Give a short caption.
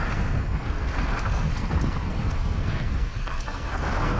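Wind rushing over the microphone of a rider's action camera during a fast mountain-bike descent, with a low rumble and scattered small clicks and knocks from the bike on the dirt trail.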